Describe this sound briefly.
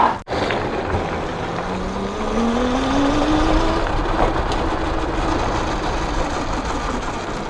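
Sur-Ron 72-volt electric go-kart under way.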